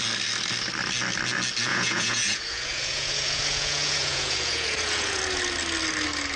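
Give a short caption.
Electric angle grinder grinding down a weld bead on steel, the motor's whine sagging and picking up again a few times as the disc is pressed into the work and eased off.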